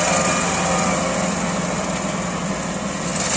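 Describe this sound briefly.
Kubota AR90 combine harvester's diesel engine and threshing machinery running steadily as it cuts rice: a constant low hum under a broad mechanical hiss, growing gradually louder.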